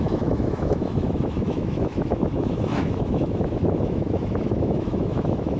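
Bus driving along a road: a steady rumble of engine and road noise, with a few light clicks.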